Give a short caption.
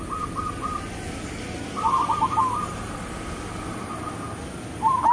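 Zebra doves (perkutut) cooing.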